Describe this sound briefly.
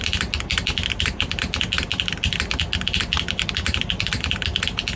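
Continuous typing on a custom mechanical keyboard: a polycarbonate GAF 910 PC case, O-ring (gummy o-ring) mount, aluminium plate, factory-lubed Strawberry Wine V2 switches and GMK keycaps, with Sarokeys BCP switches on the spacebar, backspace, enter and shift.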